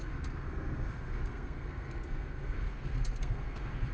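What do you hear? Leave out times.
Wind buffeting and road noise heard from inside a moving car with the side window down, a heavy uneven low rumble, with a few faint light clicks.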